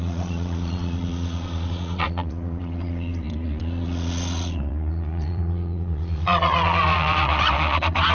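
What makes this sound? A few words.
goose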